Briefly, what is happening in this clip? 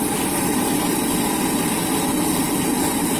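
Steady sizzle of cauliflower fritters deep-frying in hot oil in a large iron kadai.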